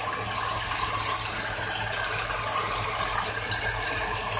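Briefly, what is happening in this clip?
Chicken pieces and onions sizzling in hot oil in an aluminium pot, a steady high hiss as the chicken is fried until it changes colour.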